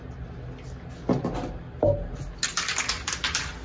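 Two light knocks of small objects set down on a table, then about a second of quick rattling clicks, like the mixing ball inside a spray paint can as the can is shaken before spraying.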